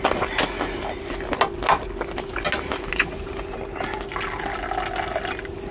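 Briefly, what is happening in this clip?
Close-miked eating: a man chewing salmon larb and rice, with many small mouth and utensil clicks over a faint steady hum.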